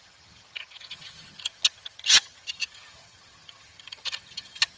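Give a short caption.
Small metal screws and parts of a pole-anchor mount bracket clicking and clinking in the hands as the bracket is taken apart, in irregular sharp clicks.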